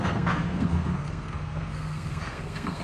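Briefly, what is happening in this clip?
Cat hydraulic excavator's diesel engine running steadily while its bucket and thumb tear into a building.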